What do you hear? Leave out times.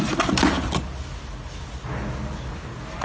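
Handling noise.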